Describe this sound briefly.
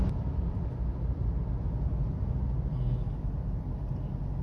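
Car interior noise while cruising at highway speed: a steady engine drone with tyre and road rumble.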